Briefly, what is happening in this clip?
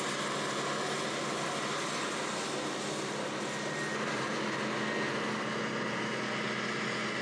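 Terex TS-14B twin-engine scraper's two-stroke Detroit Diesel 4-71 engines running steadily as the machine works close by.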